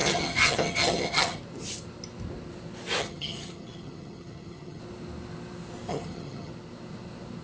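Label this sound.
hand plane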